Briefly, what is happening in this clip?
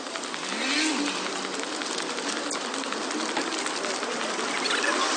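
Street traffic noise: cars passing on a town road.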